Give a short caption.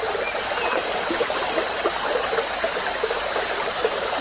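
River water flowing steadily, a continuous trickling, babbling wash with no break, with faint short high chirps scattered through it.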